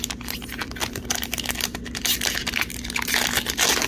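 A foil trading-card pack wrapper being crinkled and torn open by hand: a run of crackling rustles that grows denser after about a second and is loudest near the end.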